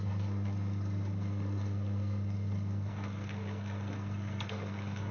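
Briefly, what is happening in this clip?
Electric meat grinder's motor running with no load, a steady low mains-type hum.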